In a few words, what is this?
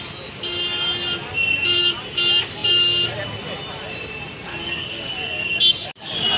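vehicle horn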